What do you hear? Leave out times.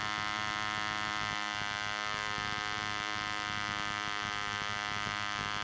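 Bantam 19 spark-ignition model engine, a 1940s two-stroke petrol engine, running flat out on a 9x6 wooden propeller at about 6,200 to 6,400 rpm as a steady, high buzz.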